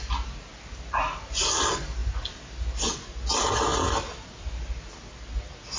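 Thick instant ramen noodles being slurped from a bowl with chopsticks: three slurps about two seconds apart, the middle one the longest and loudest, with faint clicks between.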